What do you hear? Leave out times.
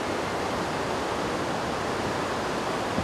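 Steady rushing of a silt-laden river in flood, an even, unbroken roar of water.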